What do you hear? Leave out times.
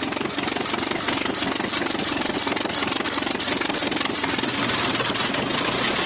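The 1907 Fiat 130 HP Grand Prix car's 16-litre four-cylinder engine running, loud and steady with close-spaced firing beats.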